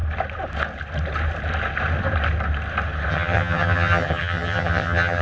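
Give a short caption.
Heavy wind buffeting the microphone over the rush of water and spray along a Laser sailing dinghy's hull as it planes and surfs downwind through waves in 22–29 knot winds.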